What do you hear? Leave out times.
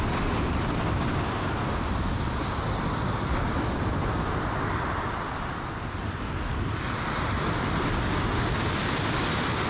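Sea waves breaking and washing up a shingle beach.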